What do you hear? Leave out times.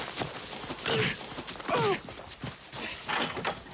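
A harnessed horse's hooves knocking and shifting on leaf-covered ground, among a run of irregular thuds and knocks.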